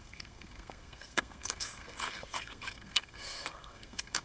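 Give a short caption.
Close-up eating sounds.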